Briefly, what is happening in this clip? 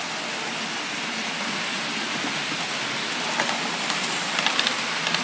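HAG model trains running on a model railway layout: a steady rolling hiss.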